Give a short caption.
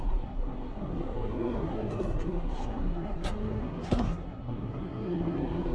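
Kubota M5-091 tractor's four-cylinder diesel engine working under load pushing snow, its pitch rising and falling.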